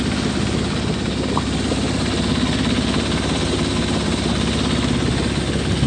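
A sailing yacht's auxiliary engine running steadily under way at sea, a low, even, fast-pulsing drone.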